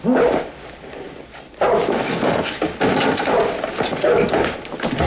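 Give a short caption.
A Dogue de Bordeaux barking repeatedly in deep barks: a few single barks.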